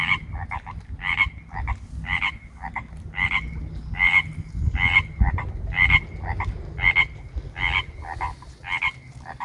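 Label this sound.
frog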